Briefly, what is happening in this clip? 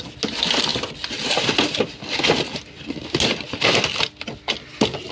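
A cardboard toy-car box with a clear plastic window being pulled open by hand: irregular crinkling and rustling of the plastic, with scrapes and small knocks of the cardboard flap.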